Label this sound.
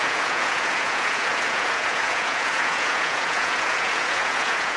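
applause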